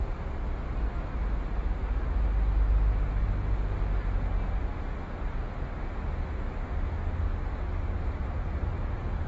中山區圓山里, Taipei City - in the Park
Birds singing, Traffic Sound, Aircraft flying through